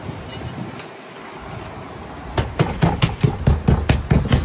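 Fingertips patting and pressing a round sheet of yeast dough flat on the table: a quick, even run of soft taps, about five a second, starting about halfway through after a quiet start.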